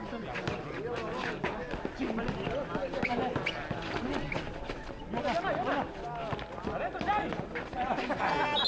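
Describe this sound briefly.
Outdoor basketball play: a ball bouncing on a concrete court and players' feet running, with sharp knocks scattered throughout over a background of spectators' voices.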